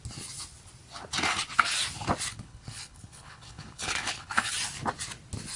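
Pages of a large photo book being turned one after another: faint paper swishes and rustles, several in a row.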